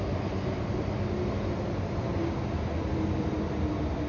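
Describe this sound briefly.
MTR M-Train metro train heard from inside the car as it runs through the tunnel: steady wheel and track rumble with the whine of the traction motors.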